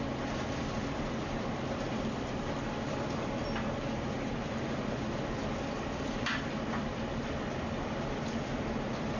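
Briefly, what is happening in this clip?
Steady drone of a research ship's engines and deck machinery.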